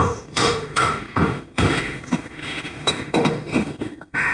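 Steel adjustable wrench clinking and knocking against the casing bolts of an electric water pump while loosening stubborn bolts: about five sharp metallic knocks in quick succession, then lighter clicks.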